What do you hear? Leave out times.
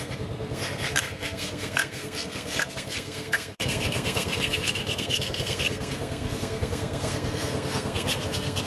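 Sandpaper rubbed rapidly back and forth over carved wood: hand sanding, a continuous scratchy rasp that swells and eases with the strokes. A steady low hum runs underneath.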